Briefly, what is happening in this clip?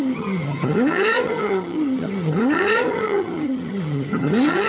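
Lexus LFA's 4.8-litre V10 being revved.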